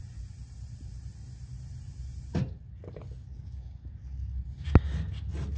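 Trapped air hissing steadily out of an opened baseboard radiator bleeder (coin vent) in a hot-water heating system, the sign of air still in the loop. The hiss cuts off suddenly a little under three seconds in, followed by faint handling and a sharp click about five seconds in as the vent is worked by hand.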